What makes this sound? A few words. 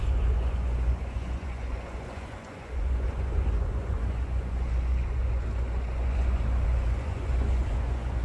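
boat wake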